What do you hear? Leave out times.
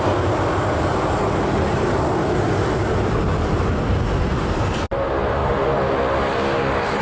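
Airliner jet engines at high power: a Boeing 787 roaring through its takeoff rotation.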